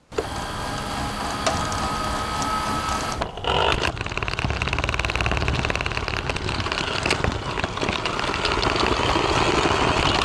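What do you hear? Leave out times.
Rokenbok toy monorail's small motor and plastic gears running along the track: a dense, fast mechanical rattle and whir.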